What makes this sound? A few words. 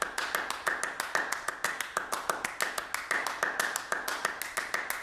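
clicking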